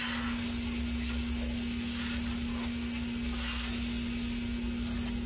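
Wide metal scraper dragged across the hot steel top of a Blackstone griddle: one scraping stroke at the start and another about three and a half seconds in, over a steady low hum.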